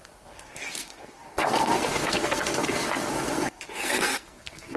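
A person slurping Chapagetti instant noodles in sauce off a fork: one long loud wet slurp of about two seconds that cuts off suddenly, then two short slurps near the end.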